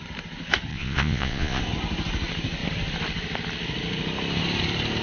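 Motorcycle engine running as it is ridden, with a steady pulsing beat that settles into a more even pitch in the second half. Two sharp knocks sound about half a second in.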